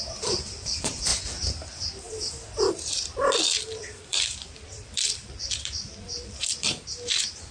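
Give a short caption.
A plastic lighter tapping and scraping on floor tiles: scattered sharp clicks.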